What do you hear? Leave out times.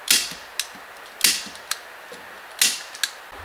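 Hammer driving nails into a wooden cabin roof.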